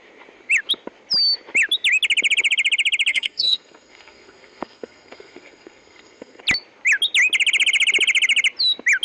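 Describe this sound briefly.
Tumba yegua (black-striped sparrow) singing loudly.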